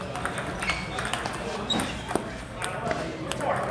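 Table-tennis balls clicking off paddles and the table in an irregular run of sharp ticks, from this table and the tables around it, with people talking in the background.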